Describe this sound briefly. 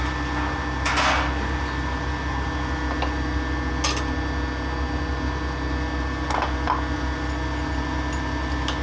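Steady mechanical hum of workshop machinery.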